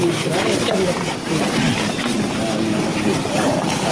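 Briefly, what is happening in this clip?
Indistinct voices of people talking, with scattered sharp clicks and rustles.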